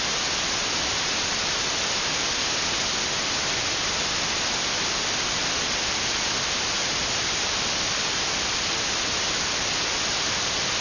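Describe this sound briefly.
Loud, steady static hiss, stronger in the treble, with no other sound in it.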